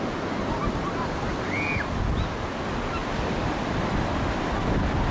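Surf breaking and washing onto the beach in a steady rush, with wind buffeting the microphone in low gusts. A short, faint high call sounds about one and a half seconds in.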